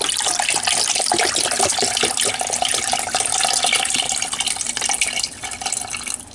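Beef stock pouring in a steady stream from a carton into the pot of an electric pressure cooker, splashing into the liquid pooled around the roast. The pour thins out and stops near the end.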